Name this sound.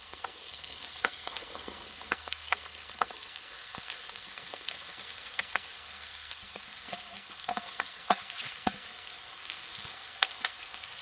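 frying pan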